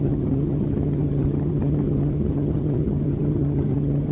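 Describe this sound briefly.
Boeing 737 jet engines at takeoff power, heard from inside the passenger cabin as a loud, steady, low rumble while the plane leaves the runway and climbs.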